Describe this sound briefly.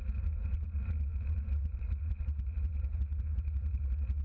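A derny's small motor running steadily at a constant pace, with a steady high whine over a deep rumble.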